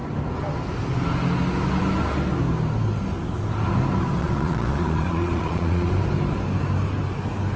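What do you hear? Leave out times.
Road traffic.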